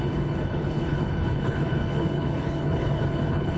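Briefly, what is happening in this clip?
Boeing 737-800 cabin noise while taxiing: the CFM56-7B engines hum steadily at idle, with several constant tones and a few faint scattered clicks.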